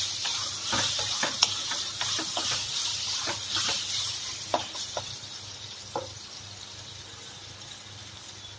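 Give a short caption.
Corn kernels and onions frying in oil in a metal wok, a steady sizzle, with a spatula scraping and tapping against the pan as they are stirred.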